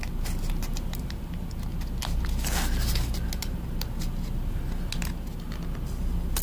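Fingertips peeling and tearing the paper seal on a cardboard playing-card tuck box and working its flap open: scattered small clicks and scratches, with a longer rustling tear about two and a half seconds in.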